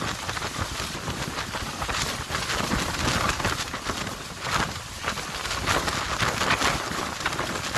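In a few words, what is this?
wind and water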